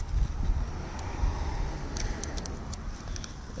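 Steady low outdoor rumble, with a few faint ticks as fingers handle the vinyl grille-bar overlay and its masking film.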